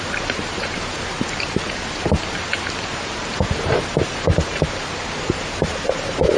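Scattered, irregular muffled knocks and clicks underwater, picked up through an action camera's waterproof housing, as a spearfisher's gloved hand handles a fish on a wire stringer. The sound is faint apart from a handful of sharper knocks, the loudest about four seconds in.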